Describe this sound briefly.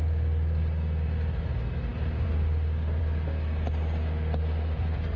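Kioti 35 hp compact tractor's diesel engine running steadily under load as it drags a landscape rake through wood shavings.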